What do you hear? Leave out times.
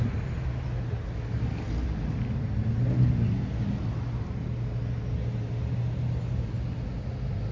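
Porsche 911 GT3 RS flat-six idling steadily.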